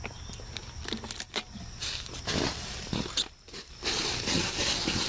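Footsteps and rustling through leafy undergrowth, with scattered short knocks. From about four seconds in, a steadier hiss joins: compressed air-duster gas escaping from the can that has been shot through.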